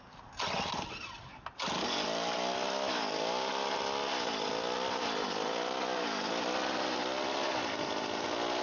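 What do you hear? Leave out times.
Two-stroke 3 hp Tecumseh engine of a two-man post hole auger starting up: two brief sputters.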